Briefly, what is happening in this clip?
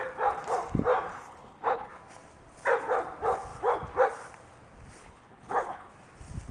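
A dog barking in short barks, some single and some in quick runs of four or five.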